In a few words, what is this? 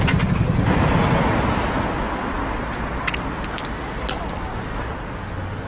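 motorcycle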